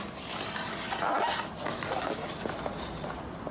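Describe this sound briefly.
A paper cut-out tiger mask rustling and scraping against a wooden floor as a cat moves about with it hanging from its body.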